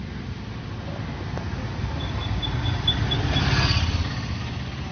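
Auto-rickshaw's single-cylinder engine running, heard from inside the cabin, getting louder about three seconds in.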